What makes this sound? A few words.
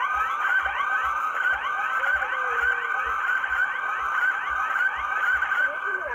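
siren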